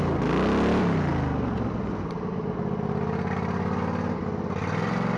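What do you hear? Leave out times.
670cc go-kart engine running under way.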